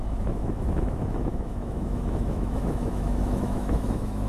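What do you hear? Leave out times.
A vehicle's engine running steadily while driving, with heavy road rumble and a few sharp knocks from the rough surface.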